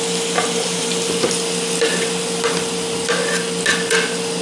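Knife blade scraping diced raw chicken off a wooden cutting board into a hot stainless electric skillet, with scattered clicks of the blade and dropping pieces and a louder scrape near the end; the chicken starts sizzling faintly in the oil.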